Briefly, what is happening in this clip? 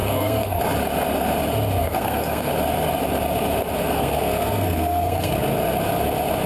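A Can-Am 650 XMR ATV's V-twin engine runs without a break on a rough trail.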